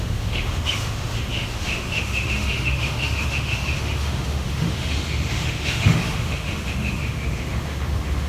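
A bird calling twice, each call a run of short high notes that speeds up and drops slightly in pitch. A sharp thump about two-thirds of the way through is the loudest sound, with a smaller one near the end.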